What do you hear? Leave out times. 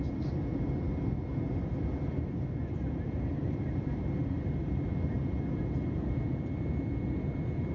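Airbus A321 cabin noise in climb, heard from a window seat over the wing: the IAE V2500 turbofan engines and airflow make a loud, steady roar with a thin steady whine above it.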